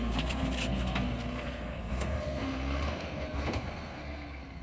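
Dump truck engine running with a steady low rumble, over scattered clicks and crunches; the sound fades out near the end.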